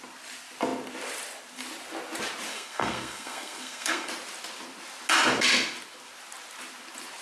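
Handling knocks and scrapes of clamps being fitted against the edges of a wooden panel, with two sharp clacks, the loudest sounds, about five seconds in.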